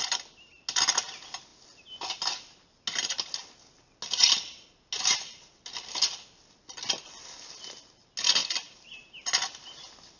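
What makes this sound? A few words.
rake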